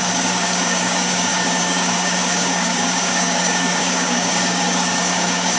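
Stand mixer running steadily at high speed, its wire whisk beating egg whites in a stainless steel bowl for Italian meringue: a constant motor hum.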